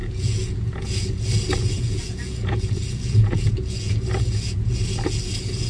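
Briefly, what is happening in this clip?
Boat engine running steadily with a low hum.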